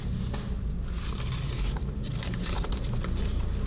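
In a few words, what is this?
kitten paws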